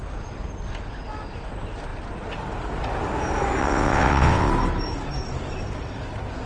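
Street traffic heard from a moving bicycle, with a steady low rumble of wind and road under it. A car swells up, passes close about three and a half to four and a half seconds in, and fades away.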